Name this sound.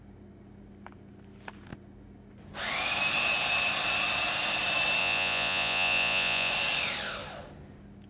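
blender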